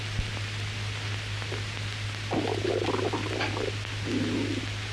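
A man's stomach gurgling: a long bubbling rumble about two and a half seconds in, then a shorter one about a second later. A steady low hum runs underneath.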